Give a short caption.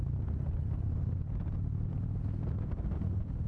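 Harley-Davidson V-twin engine running steadily at road speed, heard from the rider's seat, with wind buffeting the microphone.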